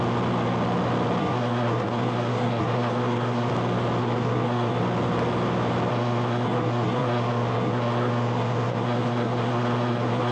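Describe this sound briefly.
Cessna T210's turbocharged six-cylinder engine and propeller in steady cruise, a constant drone with a few steady tones over a rushing hiss of airflow.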